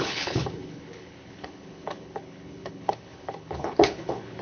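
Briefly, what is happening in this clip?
Hands rummaging through foam packing peanuts in a cardboard box: bursts of rustling and squeaking foam, with sharp clicks and clacks of small plastic paint pots knocking together as they are lifted out.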